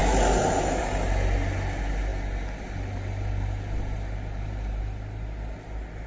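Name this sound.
traffic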